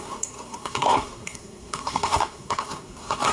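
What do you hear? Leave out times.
Light, irregular clicks and taps of small dipping-powder jars being lifted out of their box and set down one by one.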